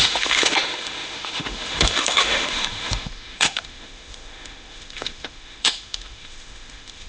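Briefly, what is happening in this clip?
Hand hoe and mattock chopping into stony dirt to dig a trench by hand.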